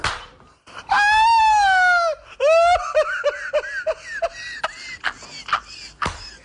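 Raccoon giving one long high-pitched squeal that falls slightly, then a quick run of short falling chirps, with sharp clicks scattered through.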